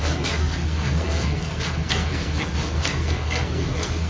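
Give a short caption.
Hand saw cutting through a thick, woody monstera stem in quick repeated strokes, with a low steady hum underneath.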